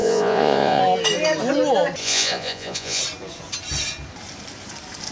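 Metal spoon clinking and scraping in a ceramic bowl as raw okonomiyaki ingredients are stirred, with a drawn-out exclaimed "ooh" and a "wow" in the first two seconds.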